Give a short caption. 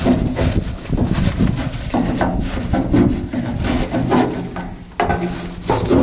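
Repeated scraping and rubbing inside a wood-burning stove as soot is cleaned out of its firebox, in uneven strokes throughout.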